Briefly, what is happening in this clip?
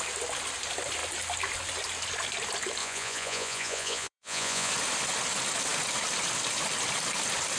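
Rain and running water: many small drop ticks and trickling water over a flooded, muddy yard.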